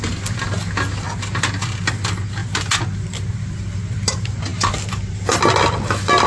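A kitchen knife clicking and clinking against a metal tray and aluminium bowl as a raw chicken is cut up. The metal clinks are scattered, with a sharp one about two and a half seconds in and a quicker run of ringing clinks near the end, over a steady low hum.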